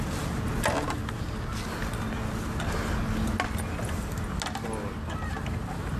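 A few short, sharp metallic clicks and clinks of harness fittings and buckles being handled on a trotting horse's harness, spread a second or more apart. A steady background noise runs underneath.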